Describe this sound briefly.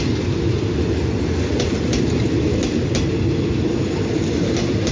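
Passenger coaches of a train rolling past on the rails: a steady low rumble with wheels clicking over the rail joints.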